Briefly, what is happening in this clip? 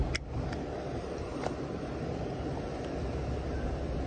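Brass fittings on vacuum hoses clicking and clinking now and then as the hoses are handled, over a steady low rumble.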